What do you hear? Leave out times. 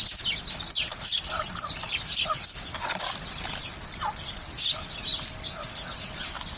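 Sparrows chirping repeatedly, many short quick calls throughout, with a few sharp taps of pheasants pecking seed from a wooden feeding tray.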